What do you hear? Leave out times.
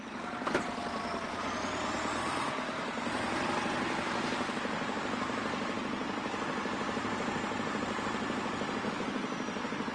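Heavy tractor diesel engines working under load as a wheeled tractor is pulled out of deep mud.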